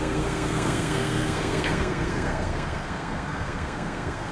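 Racing bicycles sweeping past over brick paving, their tyres and chains whirring, under a steady hum that stops about two seconds in.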